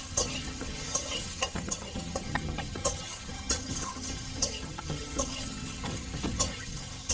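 Metal spatula stirring and scraping an onion-tomato masala frying in oil in a metal kadai. The sizzle runs steadily under irregular clicks and scrapes of the spatula against the pan.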